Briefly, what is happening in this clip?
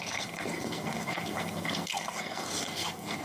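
Close-miked eating sounds: wet chewing and mouth noises from food taken off a spoon and chopsticks, with scattered light clicks of utensils against bowls.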